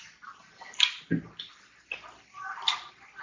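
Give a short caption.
Close-miked sounds of eating rice by hand: soft, irregular wet squishes and clicks as fingers mash and mix rice on a plate, with chewing.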